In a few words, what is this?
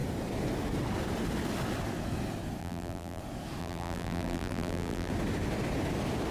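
ocean surf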